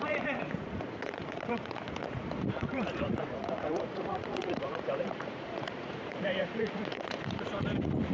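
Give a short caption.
Five-a-side football on artificial turf: scattered knocks and scuffs of boots and ball over a steady hiss, with short shouts from players.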